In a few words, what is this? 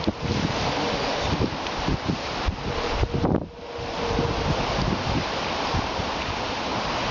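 wind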